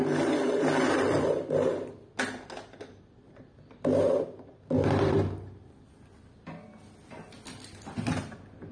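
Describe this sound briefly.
Makita electric drill driving screws into a safety latch on an aluminium door.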